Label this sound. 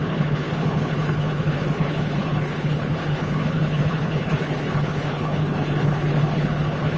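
machine hum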